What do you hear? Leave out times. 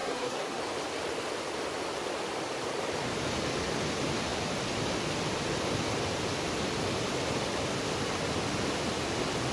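A waterfall rushing steadily: a dense, loud hiss of falling and churning water.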